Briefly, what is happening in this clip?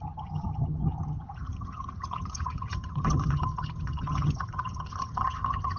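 Hot water poured into a pour-over coffee dripper, with brewed coffee streaming through into a camp mug.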